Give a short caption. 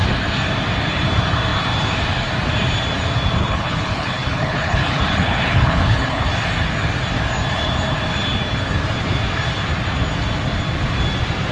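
Airbus A320neo (A320-251N) CFM LEAP-1A turbofans running as the airliner taxis.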